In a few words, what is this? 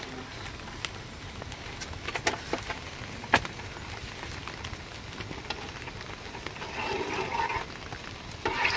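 stirring spoon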